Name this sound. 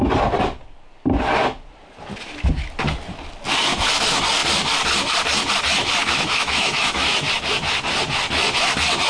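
sanding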